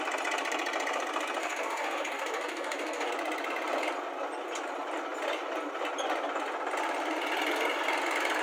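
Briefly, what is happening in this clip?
Diesel engines of a Massey Ferguson 7250 DI tractor and a JCB backhoe loader running steadily with a clattering note as the tractor manoeuvres its trailer. A few short knocks come through.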